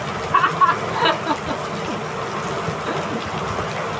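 A steady rushing hiss, with a few short voice sounds about half a second to one and a half seconds in.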